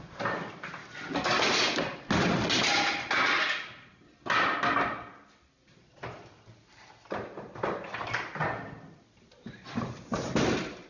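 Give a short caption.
Irregular bursts of knocking and clattering, about a dozen in all, separated by quiet gaps.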